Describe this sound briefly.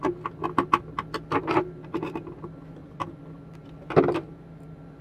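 Small screwdriver driving screws into a plastic speaker housing: a run of light, irregular clicks and scratches.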